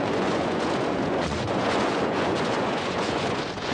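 Strong wind blowing across the microphone: a steady, dense rush of noise with no breaks.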